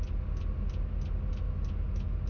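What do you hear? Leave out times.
Tadano 180G-5 crane's engine running steadily, heard from inside the operator's cab as a loud low drone with a few steady tones.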